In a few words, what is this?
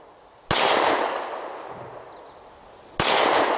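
pistol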